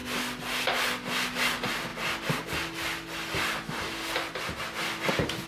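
A damp rag scrubbing over an old oilcloth upholstered seat cushion in quick back-and-forth strokes, several a second. A sharp knock comes right at the start and another near the end.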